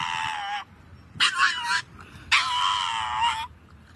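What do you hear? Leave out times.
Scuffling and yipping from pug puppies.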